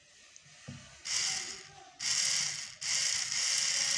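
Small plastic DC gear motor of a toy tractor running on a 6-volt battery, with a high buzz. A few soft knocks come first as the wires are handled. The motor then starts and cuts out twice as the wire touches the battery terminal, and runs steadily from about two and a half seconds in.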